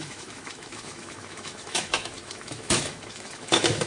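Vinegar-and-water paksiw sauce simmering in an uncovered wok, a steady low bubbling. It is broken by a few sharp knocks of kitchenware against the wok: a strong one about three seconds in and a quick cluster just before the end.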